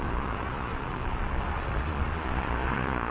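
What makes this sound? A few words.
ambience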